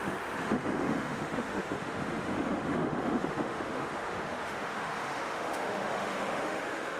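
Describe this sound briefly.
Steady rushing noise of wind buffeting the microphone, mixed with road traffic.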